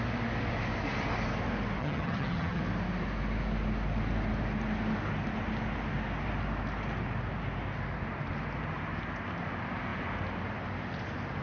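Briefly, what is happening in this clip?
Steady road traffic noise from cars passing on the street.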